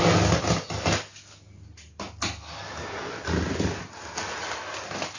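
Box cutter slitting packing tape along the seam of a cardboard box, a scraping, tearing sound that is loudest for the first second and a half and then goes on more quietly in shorter strokes.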